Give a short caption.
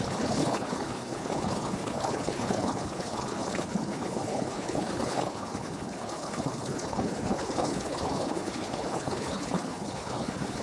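Steady rush of running water.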